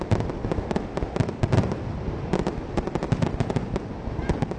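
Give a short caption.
Fireworks finale barrage.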